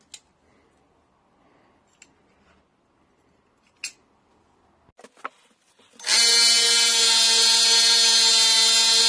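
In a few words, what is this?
belt sander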